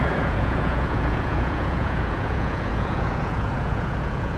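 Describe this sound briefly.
MAN TGX 26.440 tractor unit's straight-six diesel idling steadily with a low hum.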